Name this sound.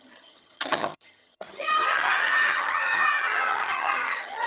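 children shouting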